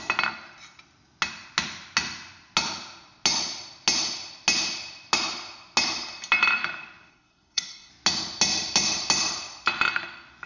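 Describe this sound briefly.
Hand hammer forging red-hot 3/8-inch mild steel rod on a steel anvil.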